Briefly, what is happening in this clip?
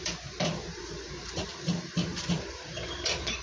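Steel ring spanner clinking against metal.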